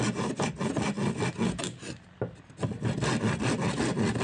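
Hand saw cutting through a plywood board in quick back-and-forth strokes, with a brief pause about halfway.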